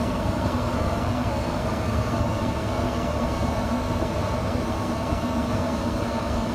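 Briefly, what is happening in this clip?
Camp Chef pellet smoker running, its combustion fan making a steady hum with a few constant tones.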